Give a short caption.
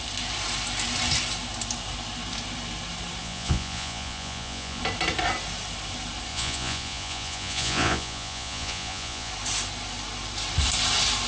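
Banana slices sizzling in oil in a nonstick frying pan.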